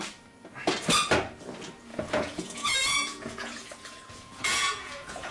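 Water splashing as hands are washed in a plastic bowl of water, with about five sharp, ringing clinks and knocks of dishes.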